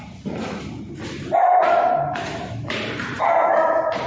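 A dog barking twice, about one and a half and three and a half seconds in, with faint knocks between the barks.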